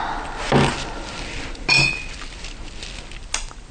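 A paintbrush knocking and clinking against a hard container: a knock under a second in, then a clink with a short ringing tone near the middle, and a faint tick near the end.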